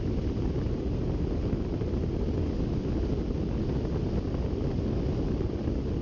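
Steady rushing airflow noise of a glider in flight, heard from inside the cockpit, a low rumble that stays even throughout.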